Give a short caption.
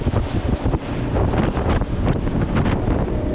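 Heavy wind buffeting the microphone on a fishing boat running at speed offshore.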